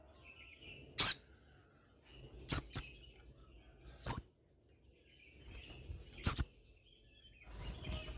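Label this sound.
spiderhunter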